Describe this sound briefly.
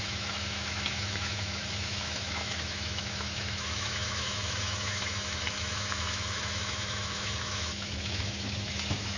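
A whole brill sizzling as it pan-fries in hot fat in a frying pan, the sizzle stepping louder and softer a few times. A few light clicks of a spatula against the pan, over a steady low hum.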